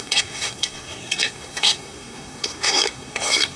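A metal spoon scraping ghee-fried coconut pieces out of a small pan into a pot of thick jaggery payasam: irregular short clinks and scrapes of metal on metal, several to a second at times.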